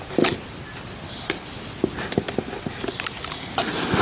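Hands handling a cardboard box as it is opened: scattered light taps and clicks, a knock about half a second in and a louder thump near the end.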